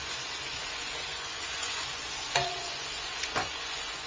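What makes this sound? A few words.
frying food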